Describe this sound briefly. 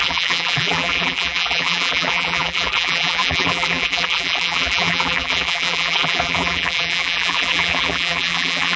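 Water pouring from a spout over a small wooden water wheel and splashing steadily into a garden pond.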